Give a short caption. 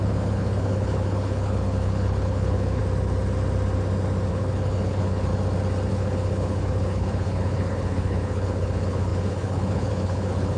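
Light aircraft's piston engine and propeller droning steadily inside the cabin on final approach.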